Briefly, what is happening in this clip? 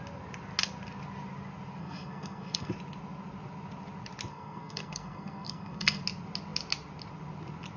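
Scattered small clicks and taps of hands handling an opened Vivo Y91 smartphone and its parts, over a steady background hum.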